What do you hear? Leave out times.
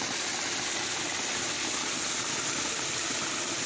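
Steady rush of water, falling into a koi pond and circulating through a pool, with a low steady hum beneath it.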